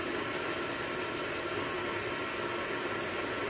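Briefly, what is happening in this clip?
Antique electric coffee grinder running steadily, its motor humming under the even grinding of coffee beans.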